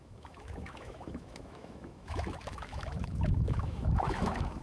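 Water splashing and sloshing against the side of a bass boat as a hooked bass is grabbed at the surface and lifted out by hand. It is fairly quiet at first and grows louder and more uneven about halfway through.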